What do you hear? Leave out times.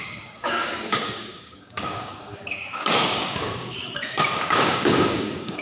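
Badminton rally.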